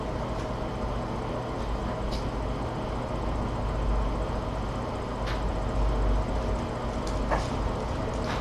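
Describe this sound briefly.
Scattered light thumps and clicks as a kitten climbs and jumps about a carpeted cat tree, over a steady low room hum.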